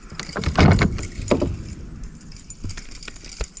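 Handling sounds of a wire umbrella rig with a bass on it: light metallic clinking and rattling of the rig's arms and lures, with a louder knock about a second in and a smaller one soon after.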